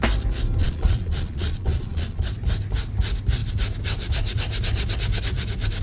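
Bristle brush scrubbing a sneaker with Crep Protect cleaner in quick back-and-forth strokes, about five or six a second, working at a stubborn stain.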